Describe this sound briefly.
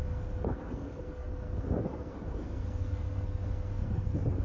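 Strong wind buffeting the phone's microphone: a heavy low rumble with repeated gusts.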